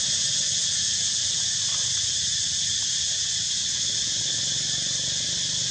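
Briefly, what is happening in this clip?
Steady high-pitched drone of a daytime insect chorus, unbroken and even throughout.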